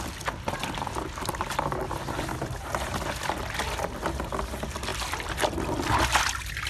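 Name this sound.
running water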